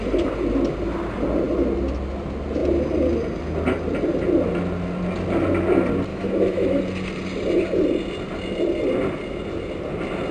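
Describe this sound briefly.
Homing pigeons cooing.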